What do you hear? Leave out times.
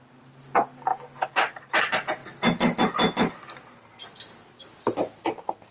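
Metal measuring spoon clicking and scraping against a plastic cocoa tub and a glass mixing bowl while scooping cocoa powder.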